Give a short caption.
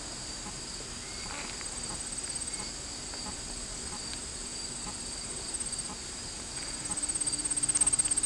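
Steady high chirring of insects in the grass.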